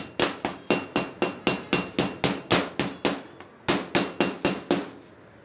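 Quick repeated hammer strikes, about four a second, knocking the slag off a fresh stick weld on thin steel tube, with a faint metallic ring. A run of about fourteen blows, a brief pause, then about five more.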